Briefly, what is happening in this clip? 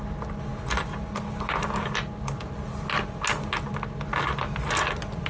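ELNA 680 µF 35 V aluminium electrolytic capacitors being sorted by hand, their metal cans clicking and clinking against each other in quick, irregular bunches.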